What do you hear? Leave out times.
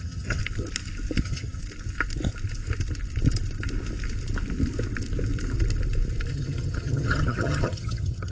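Underwater sound from a GoPro held below the surface over a coral reef: a steady, muffled water rush dotted with many small sharp clicks and crackles.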